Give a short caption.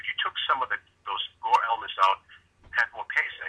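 Speech only: a voice talking over a telephone line, thin and narrow-sounding, with short pauses between phrases and a faint steady hum underneath.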